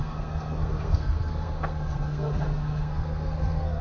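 E-Z-GO golf cart driving up on a paved cart path: a steady motor hum over a low rumble, the hum's pitch sinking a little near the end as the cart slows to a stop.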